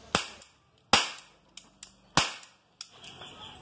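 Toy cap revolver firing plastic ring caps: three sharp cracks about a second apart, with a few fainter clicks between them.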